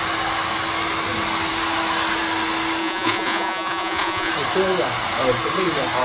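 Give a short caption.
Handheld hair dryer blowing steadily during a salon blow-dry: a constant rush of air over a steady motor hum.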